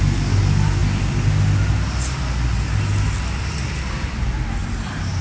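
A steady low engine hum, like a motor vehicle idling. A few faint high chirps come about one and a half and two and a half seconds in.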